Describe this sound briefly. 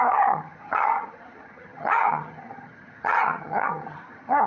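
Miniature pinscher barking: about ten short, sharp barks at uneven intervals.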